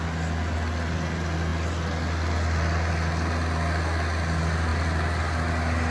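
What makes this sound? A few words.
tractor engine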